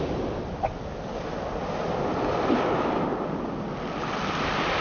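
Sea waves breaking and washing up a shingle beach of rounded pebbles, the surf rising and falling, with wind on the microphone. Two brief short sounds stand out, about a second in and again near the three-second mark.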